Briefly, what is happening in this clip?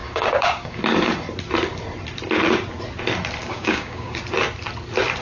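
Crinkling of a small twist wrapper being pulled off a coffee-flavoured hard candy, in irregular crackles.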